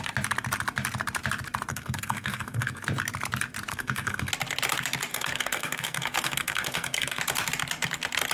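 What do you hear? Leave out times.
Fast typing on a succession of different keyboards.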